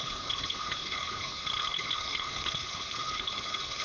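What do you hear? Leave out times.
Toshiba MK2326FC three-platter 2.5-inch hard drive running.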